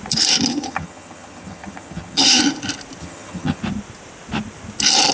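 Three short breaths close to the microphone, evenly spaced about two and a half seconds apart, with faint small handling noise between them.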